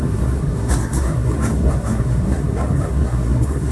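Black felt-tip marker writing on a paper sticky note: a run of short, faint scratchy strokes starting about a second in, over a steady low hum.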